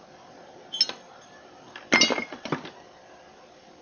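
A single sharp click about a second in, then a short clatter of light clinks and knocks with a brief metallic ring, as of small hard objects being handled.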